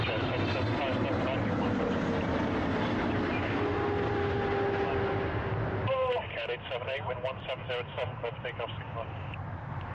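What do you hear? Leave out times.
Twin-engine widebody jetliner on final approach, its engine noise growing louder as it comes closer.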